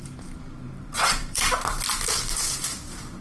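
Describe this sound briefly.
Hands handling trading-card boxes and packaging on a glass counter: a string of sharp knocks and clicks, with short spells of tearing and crinkling.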